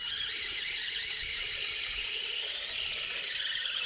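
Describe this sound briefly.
The electric drive motor and gears of a 6x6 RC rock crawler whine as it climbs rocks and drives across grass. The pitch wavers with the load, and the sound stops for a moment several times.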